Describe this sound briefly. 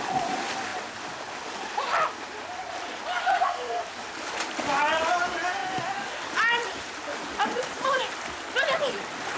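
Splashing water in a swimming pool.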